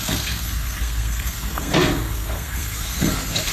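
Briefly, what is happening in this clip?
A pot of soup at a steady rolling boil, bubbling continuously.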